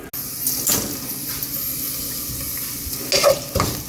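Wooden spoon stirring and scraping chopped onion frying in awarma fat in a pan. A few sharp knocks of the spoon against the pan come about a second in and several more near the end.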